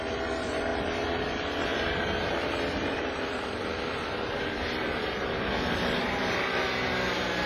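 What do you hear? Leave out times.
Paramotor engine running steadily close to the microphone, its pitch drifting slightly, with wind noise underneath.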